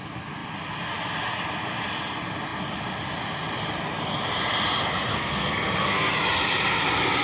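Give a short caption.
Twin-engine jet airliner on approach, its engine noise growing steadily louder as it nears.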